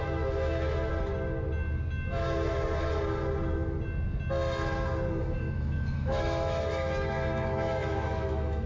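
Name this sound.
train horn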